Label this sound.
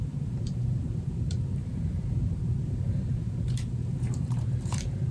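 resin stick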